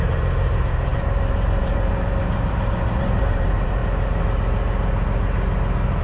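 CAT C15 inline-six diesel engine of a Peterbilt 379 running steadily at low revs, heard from inside the cab, as the truck backs up with B-train trailers. It is a deep, even rumble with a faint steady whine above it.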